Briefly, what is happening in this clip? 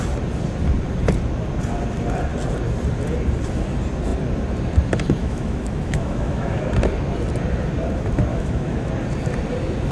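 Steady low background hum with a few sharp light clicks scattered through it and faint, indistinct voices now and then.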